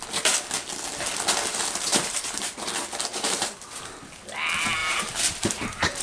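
Dogs ripping open gift wrapping paper, the paper crinkling and tearing in quick crackly bursts. About four and a half seconds in, a brief high squeak stands out.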